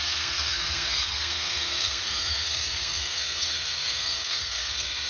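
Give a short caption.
Electric angle grinder grinding and sharpening the edges of steel knife blades. It makes a continuous high whine that dips and recovers in pitch as the disc is pressed onto the steel and eased off.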